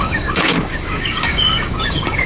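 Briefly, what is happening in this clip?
Gulls calling.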